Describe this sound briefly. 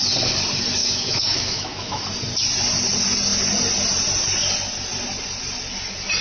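Automatic cap assembly machine running, with a steady mechanical hum under a hiss from its compressed-air system.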